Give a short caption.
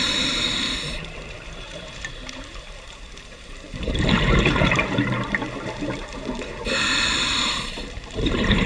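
Scuba diver breathing through an open-circuit regulator underwater.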